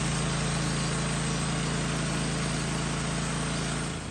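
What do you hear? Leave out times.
Wood-Mizer LT15 portable bandsaw mill's gas engine running under throttle with the band blade turning as it cuts a pine log.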